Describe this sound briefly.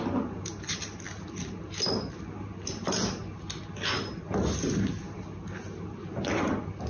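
Paper pattern pieces, silk fabric and pins being handled on a cutting table: about seven short rustles and light clinks and knocks.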